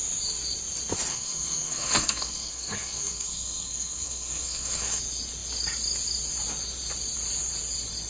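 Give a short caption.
Night insect chorus of crickets: a steady high-pitched drone.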